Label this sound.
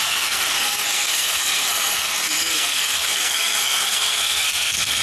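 angle grinder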